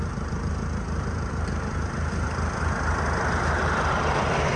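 A car approaching along the road, its tyre and engine noise growing steadily louder over the last two seconds, over a steady low hum.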